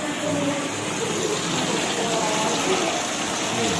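Water running steadily into a shallow concrete fish pond, a continuous rush with no breaks.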